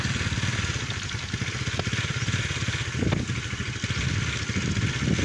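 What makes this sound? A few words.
crow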